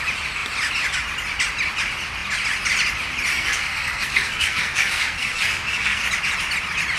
Ogród Branickich, Jana Kilińskiego, Białystok, Polsko - flock of jackdaws
A huge flock of jackdaws sitting in the trees in the garden of Branicki castle in Bialystok.